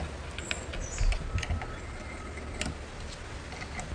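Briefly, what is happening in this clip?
Small metal parts clinking, clicking and rattling in scattered bursts as an old magneto with its gear is handled and fitted into a wooden box.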